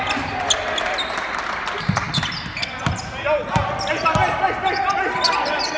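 Live basketball play heard from courtside: the ball bouncing on the hardwood floor several times, mostly in the second half, with sneakers squeaking. Players and crowd call out in the background.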